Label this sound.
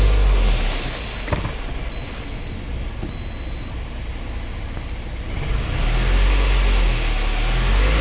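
car engine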